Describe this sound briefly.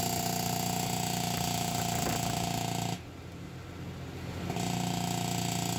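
1975 Dodge Big Horn tandem tractor's diesel engine running under way, heard from inside the cab.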